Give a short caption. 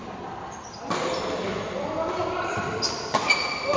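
Badminton rallies in a large hall: sharp smacks of rackets striking the shuttlecock and footfalls on the court, with players' voices calling out between and during the points.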